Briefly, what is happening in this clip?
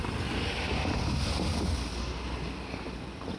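Wind buffeting the microphone, giving way to the running noise of an electric commuter train heard from on board.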